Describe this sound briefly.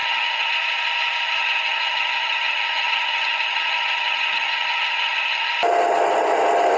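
Diesel switcher sounds from the DCC sound decoder of an Athearn Genesis MP15 model locomotive, played through a Scale Sound Systems replacement speaker.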